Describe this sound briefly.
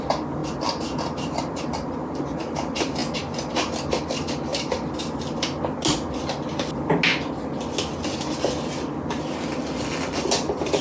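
Scissors snipping through a thin paperboard product box: a string of short, crisp cuts and crinkles of card.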